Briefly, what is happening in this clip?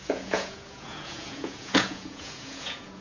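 A few faint, sharp clicks and light knocks over low room hiss, with a faint steady hum underneath.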